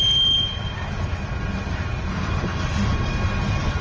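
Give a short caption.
Freight cars of a long freight train rolling past, a steady low rumble with short high-pitched wheel squeals coming and going.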